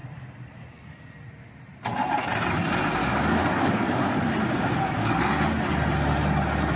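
Renault G260 Turbo truck's turbocharged six-cylinder inline diesel engine being started: after about two seconds it fires suddenly and runs on loud and steady.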